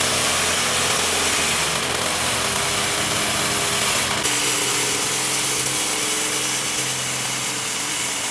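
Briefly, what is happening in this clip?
Engine-driven horizontal band sawmill running steadily under load, its band blade cutting lengthwise through a log.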